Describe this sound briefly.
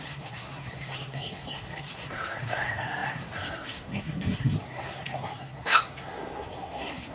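Water splashing and sloshing in a large aluminium basin as a whole plucked chicken is washed by hand, with a few sharp clacks.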